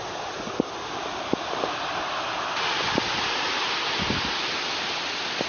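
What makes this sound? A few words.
stream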